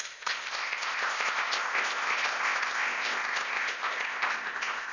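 Audience applauding, building up within the first half-second and fading away near the end.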